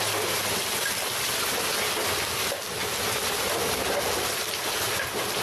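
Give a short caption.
Hailstorm: marble- to half-dollar-sized hail pelting the ground, pavement and porch in a dense, steady clatter with many sharp individual impacts.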